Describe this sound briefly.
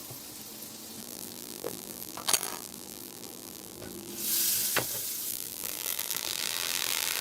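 Butter sizzling in a hot frying pan as a yufka börek is fried. A few light knocks come first.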